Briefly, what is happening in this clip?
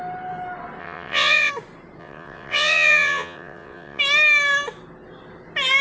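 A cat meowing over and over.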